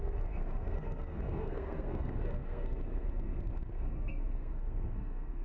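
Stainless-steel Amfleet passenger cars of an ACS-64-hauled electric train running past at speed, a steady rumble and hiss of wheels on rail with light clicks. The noise thins about three seconds in as the last car clears and the train moves away.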